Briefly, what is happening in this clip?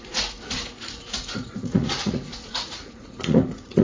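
Irregular crinkling and clicking of a thin plastic seal being worked and peeled off the top of a jar by hand.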